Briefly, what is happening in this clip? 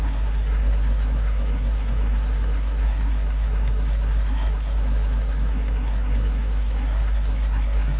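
Steady electrical mains hum with a layer of hiss, the kind picked up on a CCTV recorder's audio channel; nothing else stands out.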